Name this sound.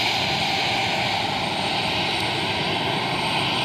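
jet engine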